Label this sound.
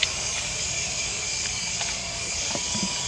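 ambience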